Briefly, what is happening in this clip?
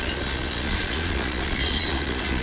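Freight train of coal hopper cars rolling past, a steady low rumble from the wheels on the rails.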